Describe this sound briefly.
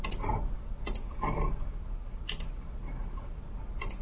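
Computer mouse clicking faintly.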